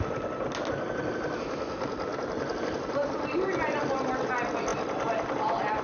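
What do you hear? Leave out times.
Computerized embroidery machine stitching a free-motion embroidery design, a steady even running sound of the needle working through fabric in the hoop. It is stitching without trouble now that the correct flat-back needle is fitted.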